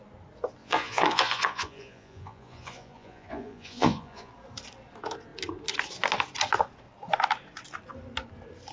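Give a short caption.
Handling sounds from unboxing an Apple Smart Folio case and iPad Air: a long run of separate sharp clicks and taps as the folio flaps are folded and the tablet is set down and picked up. Short rustling bursts come in between.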